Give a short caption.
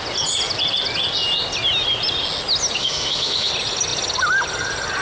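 Woodland birdsong: small songbirds chirping and trilling in quick repeated notes, with crows cawing now and then.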